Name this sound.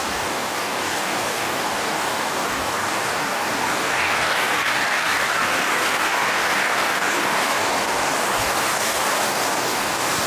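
background noise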